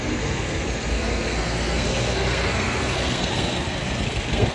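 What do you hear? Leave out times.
Road traffic on a busy city street.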